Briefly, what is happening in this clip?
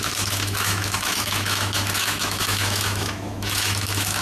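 A foil potato-chip packet being handled and cut open with scissors.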